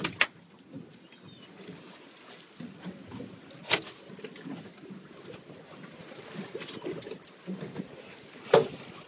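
Water slapping against the hull of a small fishing boat rocking on choppy sea, with a few sharp knocks, the loudest about eight seconds in.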